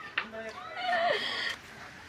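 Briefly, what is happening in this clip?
A mourner wailing and sobbing in grief.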